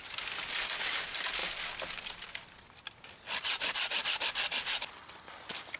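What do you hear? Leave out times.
A Bahco Laplander folding saw cutting through green branches in several bursts of quick, even strokes. Sharp cracks of wood snapping fall in the pauses between cuts.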